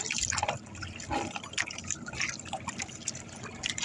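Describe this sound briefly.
Irregular drips and small splashes of water, with occasional sharp knocks, as a wet fishing hand line is hauled in over the side of a wooden outrigger boat.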